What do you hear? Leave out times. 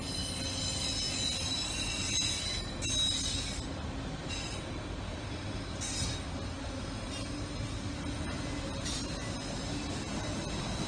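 Freight train of autorack cars rolling steadily past, a continuous rumble with occasional wheel clicks, overlaid by a high squealing from the autoracks that comes and goes.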